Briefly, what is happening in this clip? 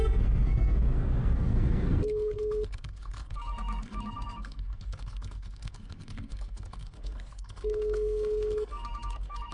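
Sound-designed office ambience: telephones ringing on and off.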